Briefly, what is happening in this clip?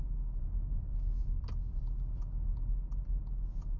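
2021 Toyota Fortuner 2.7 petrol 4x4 driving, heard from inside the cabin: a steady low road and engine rumble.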